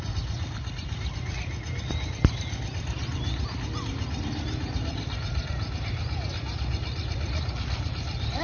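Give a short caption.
Children's high voices calling out now and then across an open field, over a steady low rumble of wind on the microphone.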